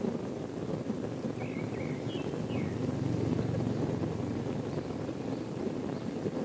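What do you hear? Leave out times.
Steady heavy rain pouring down.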